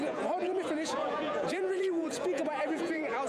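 Only speech: men arguing, their voices overlapping.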